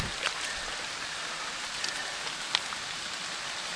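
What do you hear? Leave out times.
Steady hiss of moving water, like rain or a flowing river.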